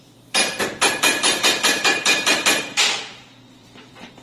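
Small hammer tapping on metal: about a dozen quick, ringing strikes at roughly five a second, lasting about two and a half seconds, as a pin is driven out of a Rossi Gallery .22 rifle's action.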